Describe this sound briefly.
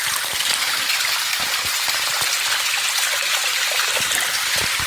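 Running water of a jungle stream: a steady, even rush.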